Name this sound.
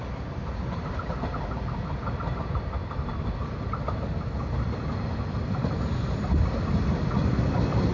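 train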